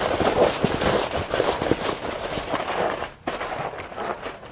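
Aluminium foil crinkling and crackling as hands press and crimp it tightly around the rim of a roasting pan, with a brief pause about three and a half seconds in.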